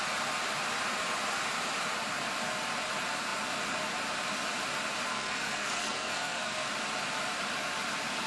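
A 5-gallon bottle brush washing machine running: a loud, steady rushing hiss with a faint hum under it, easing down a little near the end.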